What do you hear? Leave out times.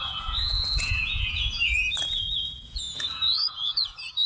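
Magpie-robin singing: a near-continuous run of varied chirps and warbled phrases with brief pauses.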